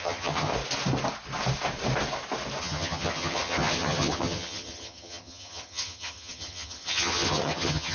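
Clear plastic packaging of a diamond-painting canvas rustling and crinkling as it is handled, with scattered light taps. It is quieter for a couple of seconds midway and busier near the end.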